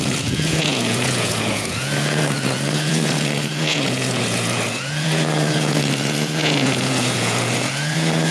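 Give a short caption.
A 1200 W electric string trimmer running at full speed as its spinning nylon line cuts grass.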